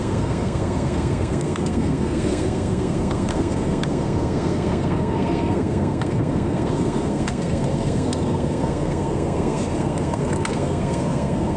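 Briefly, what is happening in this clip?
Cabin noise of a Lisunov Li-2 on the ground after landing: its Shvetsov ASh-62IR nine-cylinder radial engines running at low power in a steady drone, with scattered clicks and rattles throughout.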